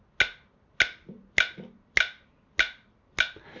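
Phone metronome app clicking steadily at 100 beats per minute: six short, evenly spaced clicks, with finger snaps kept in time with them.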